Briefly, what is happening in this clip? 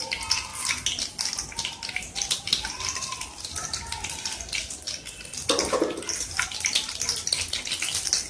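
Whole spices (bay leaves, dried red chillies and seeds) sizzling and crackling in hot oil in a kadai, stirred with a wooden spatula.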